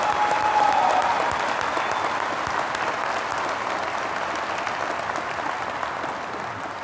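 Large audience applauding, with a few loud single claps standing out close by; the applause slowly fades toward the end.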